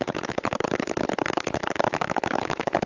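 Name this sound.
paintball marker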